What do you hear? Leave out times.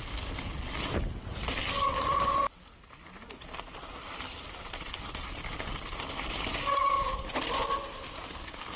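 Mountain bike riding fast down a rocky gravel trail: tyres rolling and crunching over loose stones, with the bike rattling over bumps.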